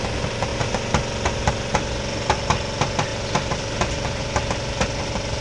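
Spin-dryer tub of a 7 kg twin-tub washing machine spinning clothes to wring the water out of them: a steady motor hum with irregular light clicks, a few a second.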